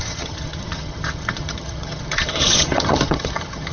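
Small clicks and rustles of hands handling electrical wire and tools, busiest with a cluster of clicks and a crinkle about two and a half to three and a half seconds in, over a steady low hum.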